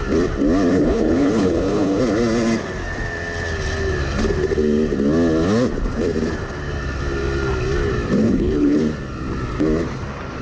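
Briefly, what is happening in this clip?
Yamaha 250 two-stroke dirt bike engine under a rider, its pitch rising and falling over and over as the throttle is worked on and off.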